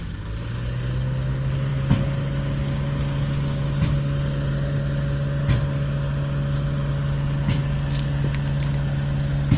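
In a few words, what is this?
motor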